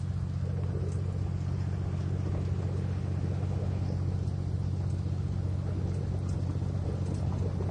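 Engine of a vehicle running steadily while driving, heard from inside the cab as a constant low drone with light road noise.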